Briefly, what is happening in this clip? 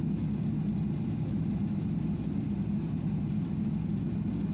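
Steady low drone of a Boeing 777-300ER's GE90 turbofan engines at idle, heard inside the passenger cabin while the airliner waits before takeoff. The level holds even, with no spool-up.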